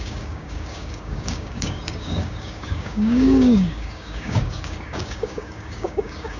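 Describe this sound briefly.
Scattered clicks and rustling as freshwater snails and net bags are handled, with chickens in the background.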